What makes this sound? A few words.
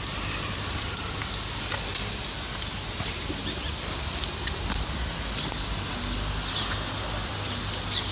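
wood fire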